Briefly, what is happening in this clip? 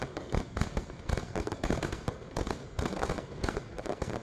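Fireworks launched from ground racks a few metres away.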